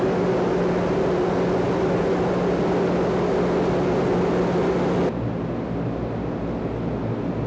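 Wind tunnel running: a loud, steady rush of air with a low hum. About five seconds in the level drops slightly and the hum fades, leaving a steadier rush.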